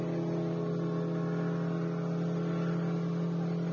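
Outboard motor running steadily at speed, a constant engine drone, with water rushing and spraying along the boat's hull.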